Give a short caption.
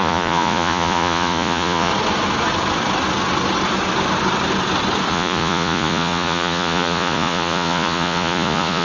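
Diesel engine of a medium-size intercity bus running steadily at close range.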